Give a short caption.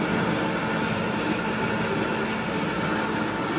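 Cold-rolling ribbed wire drawing machine running, a steady loud mechanical noise with a few faint tones held underneath.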